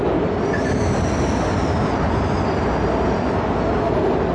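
Interior rumble of a WMATA Metro Breda rehab railcar running through a tunnel, a steady dense roar of wheels on rail. A thin high-pitched whine comes in about half a second in and dies away after about three seconds.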